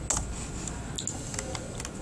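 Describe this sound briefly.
Scattered keystrokes on a computer keyboard, irregular and spread out.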